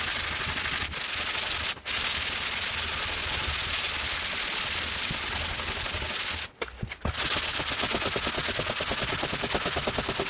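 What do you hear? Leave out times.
Sandpaper rubbed by hand along a charred oak knife handle: a steady scratchy hiss.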